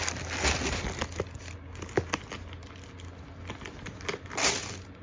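Paper wrapping being unwrapped by hand, crinkling and rustling in irregular bursts with small clicks. It is busier in the first second or so, then there is a louder rustle near the end.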